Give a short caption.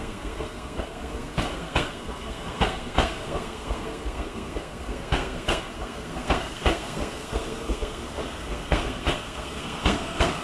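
The Train Suite Shiki-shima luxury sleeper train (JR East E001 series) rolling past a station platform: a steady low rumble.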